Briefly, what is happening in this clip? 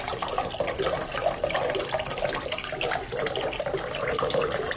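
Small fountain's water jet falling back into its basin: steady splashing and trickling water.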